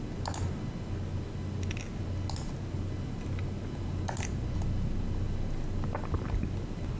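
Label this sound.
computer mouse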